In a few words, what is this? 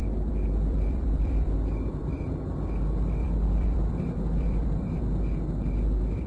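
rumble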